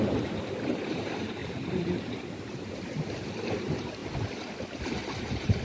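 Wind buffeting the microphone in uneven gusts over the wash of the sea against the rocks.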